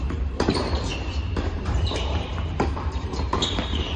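Tennis rally on an indoor hard court: sharp pops of racket strings hitting the ball and the ball bouncing, about one a second, with sneakers squeaking on the court between shots.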